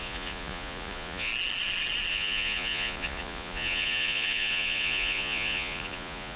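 Fishing reel's ratchet clicker buzzing as line is pulled off it, in two spells of about two seconds each: a fish taking line.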